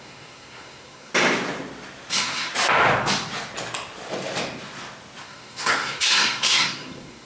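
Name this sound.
knocks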